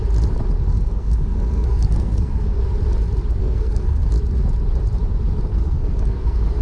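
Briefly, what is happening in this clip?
Wind rushing over a GoPro's microphone on a racing bicycle, a steady deep rumble with faint tyre and drivetrain noise and a few sharp clicks here and there.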